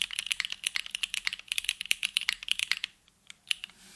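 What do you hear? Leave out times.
Typing on a Vertex Arc60 60% mechanical keyboard, built plateless with no foam, with hand-lubed Gateron Oil King linear switches and GMK Bento R2 keycaps.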